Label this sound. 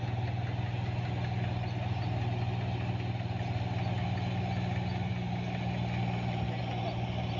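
combine harvester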